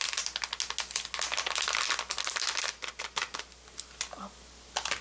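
Plastic pouch of wasabi powder crinkling as it is shaken over a bowl and handled, the crinkling dense for about three seconds and then thinning to a few scattered crackles.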